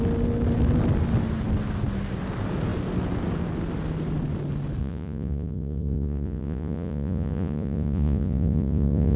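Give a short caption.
2007 Yamaha R1's inline-four engine at racing speed, heard onboard under heavy wind rush.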